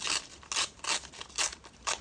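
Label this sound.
paper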